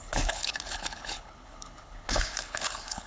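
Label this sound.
hatchet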